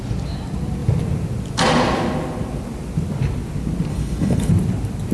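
A horse cantering on the sand footing of an indoor arena, its hoofbeats faint and dull. About one and a half seconds in there is one sudden rush of noise that fades over about a second.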